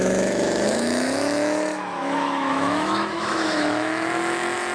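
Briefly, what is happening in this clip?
Cammed Camaro's LS V8 revving hard, its pitch climbing and dropping again and again, while the rear tires squeal and skid through burnout donuts.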